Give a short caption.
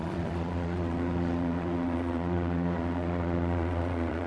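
Antique pulling tractor's engine running at low speed, its pitch stepping up and down a few times as the throttle is worked.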